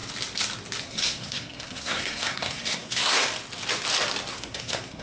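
Foil Yu-Gi-Oh booster pack wrappers crinkling and rustling in a string of short bursts, loudest about three to four seconds in.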